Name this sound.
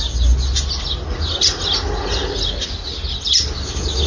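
bird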